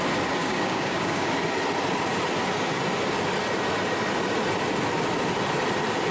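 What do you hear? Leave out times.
Bell 206L4 LongRanger helicopter in steady cruising flight, heard from inside the cockpit: a constant rush of turbine and rotor noise with a steady high-pitched whine running through it.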